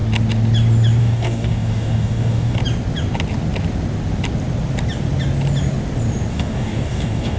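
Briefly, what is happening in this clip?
Small wild songbirds calling in winter woods: many short high chips and quick down-slurred notes, with scattered sharp clicks.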